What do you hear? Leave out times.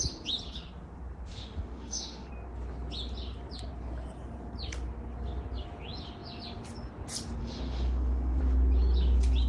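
Small birds chirping throughout.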